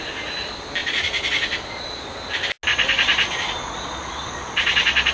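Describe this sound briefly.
Caribbean tropical night chorus of insects and frogs.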